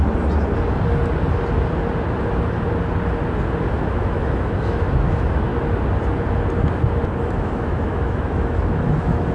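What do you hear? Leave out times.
Steady city street noise: a continuous rumble with a constant hum, broken by a few faint clicks.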